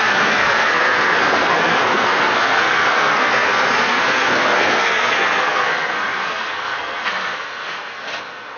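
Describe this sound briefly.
A freight train of wagons carrying lorry semi-trailers running past at speed: a loud, steady rush of wheels on rail with a high tone that drifts slowly lower.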